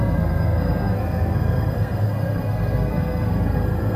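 Bell 407GXi helicopter hovering, heard inside the cabin: the steady rumble of the main rotor and turbine engine, with several thin, steady whining tones above it.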